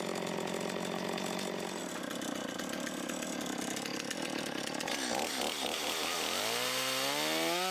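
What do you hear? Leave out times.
Stihl MS250 two-stroke chainsaw cutting hard pin oak at high revs, its engine note rising and falling as the chain bites.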